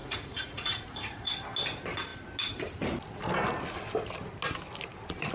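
A metal spoon clinking and scraping quickly against a small ceramic bowl, each stroke ringing briefly, then a wooden spoon stirring and scraping a thick, wet mixture in an enamel pot, with a sharp knock of the spoon against the pot a little before the middle.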